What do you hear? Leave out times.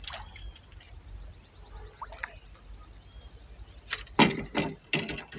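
A steady high insect chorus of crickets, with scattered splashes and knocks as a tilapia is hooked on a pole and brought in from the water.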